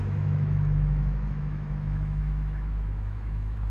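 A steady low mechanical hum of a running motor or engine, easing off slightly a little past halfway.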